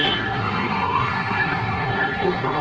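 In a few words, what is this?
bus horn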